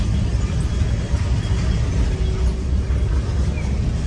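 A vehicle driving slowly over a cobblestone street, heard from inside the cab: a steady low rumble of engine and tyres.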